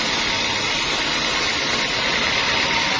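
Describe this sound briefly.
Band sawmill running steadily as its blade cuts through a teak log, a continuous whining hiss.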